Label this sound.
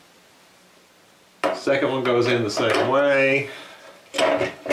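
light tube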